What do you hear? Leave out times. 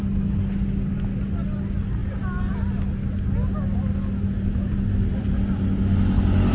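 Motor vehicle noise.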